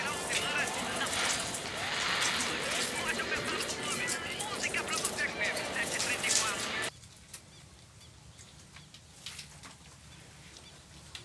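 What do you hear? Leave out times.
Small crinkles and clicks of plastic film being handled around a mobile phone, over a faint low hum.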